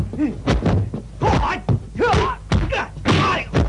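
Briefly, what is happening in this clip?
Martial-arts film fight soundtrack: a rapid string of dubbed punch and kick impact effects, mixed with the fighters' shouts and grunts, over a steady low hum.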